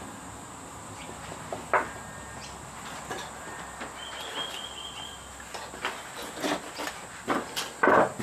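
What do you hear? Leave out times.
Small clicks, taps and scrapes of fingers packing sawdust and glue into the holes of a wooden lure body on a workbench.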